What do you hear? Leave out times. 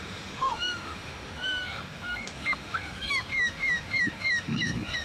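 Birds calling: scattered short chirps.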